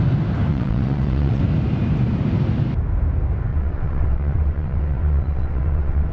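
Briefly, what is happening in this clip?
Loud, steady rail rumble and rushing air heard from inside a train carriage, while a 500 Series Shinkansen passes close alongside.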